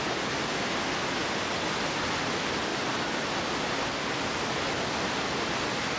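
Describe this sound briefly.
Creek water rushing steadily over shallow rapids.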